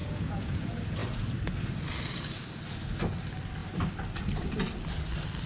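Skewered frogs grilling over a charcoal fire: sizzling hiss and scattered small crackles and pops from the meat and embers, over a steady low rumble.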